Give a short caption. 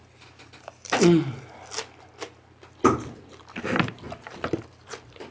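A mouthful of leaf-wrapped food being chewed close to the microphone: crunching, wet mouth clicks and smacks, with a couple of short falling hums.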